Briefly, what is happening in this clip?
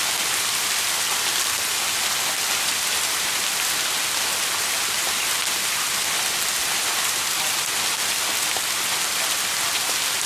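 Steady rain falling: an even hiss of many drops, with a few louder single drops ticking out now and then.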